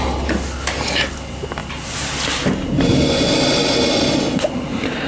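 A person blowing hard through the small pressure-switch hose of an AEG 50750 dishwasher: a steady rush of breath for about two seconds, starting about three seconds in, after a few small handling clicks. The air passes freely, so the hose is not blocked.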